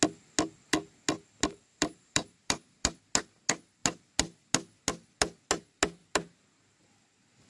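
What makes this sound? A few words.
hammer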